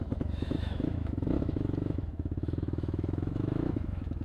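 Motorcycle engine cutting in suddenly and then running steadily at idle, with a rapid, even firing beat.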